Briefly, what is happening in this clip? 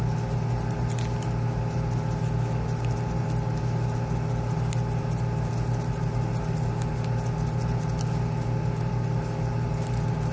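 A steady machine hum, even in level, made of several fixed pitches over a fast low flutter, with faint small clicks and rustles of hands working yarn and hair with a crochet hook close to the microphone.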